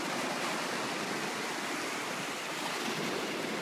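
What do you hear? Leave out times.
Small ocean waves washing up onto a sandy beach and draining back.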